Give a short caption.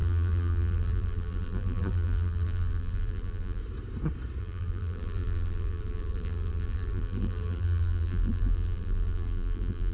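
Stels Guepard 850 ATV engine running steadily while riding off-road, a continuous low rumble with a few sharp knocks.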